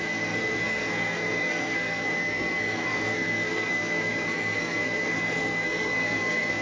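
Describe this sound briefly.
Electric stand mixer running at a steady speed, its beater whipping a runny egg-yolk, oil and sugar mixture in a stainless steel bowl, with a constant high motor whine.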